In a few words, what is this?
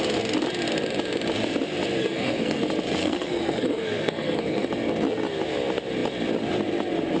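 dirt bike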